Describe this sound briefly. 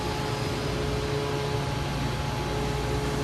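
Steady mechanical hum of a powered-up Mazak FH480X CNC horizontal machining center.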